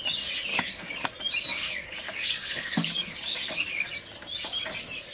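Small caged songbirds chirping: many short, high notes that dip in pitch, overlapping all through, with a few light taps.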